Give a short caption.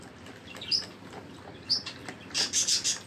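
Wire whisk beating a thin yeast-starter batter in a plastic bowl: irregular sharp clicks and scrapes of the wires against the bowl.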